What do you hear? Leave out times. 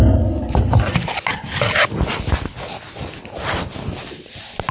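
Plastic cage base and wire cage top of a guinea pig cage being handled.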